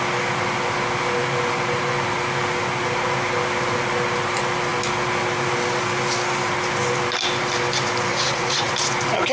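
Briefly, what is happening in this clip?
Steady hum of room ventilation with a couple of faint steady tones.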